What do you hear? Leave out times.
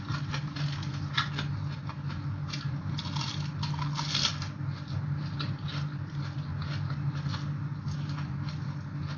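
A person chewing crunchy papaya salad and raw vegetables close to the microphone: irregular crunches and wet mouth clicks, over a steady low hum.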